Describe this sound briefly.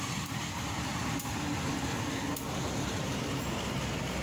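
Diesel-electric CC201 locomotive hauling a passenger train past close by, its engine running under steady wheel-on-rail noise as the stainless steel coaches roll through.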